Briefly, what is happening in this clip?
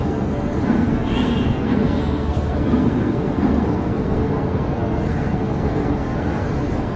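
Marker pen drawing on a whiteboard.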